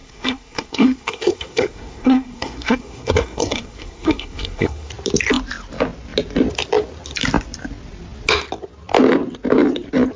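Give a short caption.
Close-miked wet crunching and chewing as someone bites into and eats a juicy red plum, a dense run of irregular crackles and smacks with a few short pauses.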